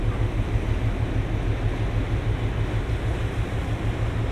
Rheinpromenade, Mannheim, Deutschland - Frachtschiff rheinaufwärts
Fluss Rhein, Wind, Wasser, Wellen, Frachtschiff Wolfgang Krieger, Vögel, urbaner Hintergrund
Baden-Württemberg, Deutschland, 30 May 2022, 18:16